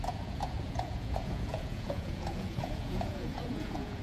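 Horse's hooves clip-clopping on wet cobblestones as a horse-drawn carriage passes, about three even strikes a second, over a steady hiss of rain and wind.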